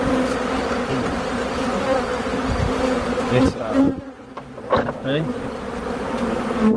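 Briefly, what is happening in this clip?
Honeybees buzzing in a dense, steady drone around an opened hive full of bees.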